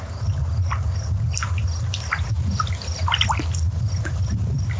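Small splashes and drips of lake water, with scattered faint ticks, over a loud steady low rumble.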